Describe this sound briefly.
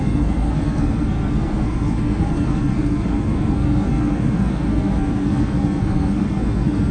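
Cabin noise of a Boeing 777-300 airliner taxiing, heard from a seat beside the wing: the jet engines run steadily at taxi power as a constant low hum and rumble, with a few steady low tones and a fainter higher one.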